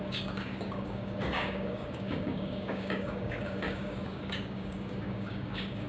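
Eating sounds: wet chewing and mouth smacks, with soft squishes of fingers mixing rice on a plate, as short scattered clicks over a steady low hum.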